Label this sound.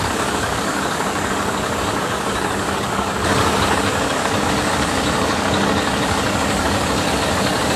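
truck engine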